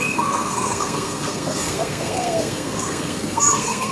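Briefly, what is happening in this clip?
Wild birds calling.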